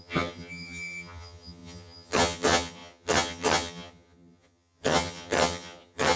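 Shot-timer start beep a little over half a second in, then a Diamondback DB10 .308 semi-automatic rifle firing about eight shots in four quick pairs, the two shots of each pair about half a second apart.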